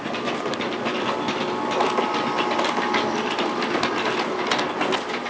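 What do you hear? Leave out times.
Toy electric train running on its track.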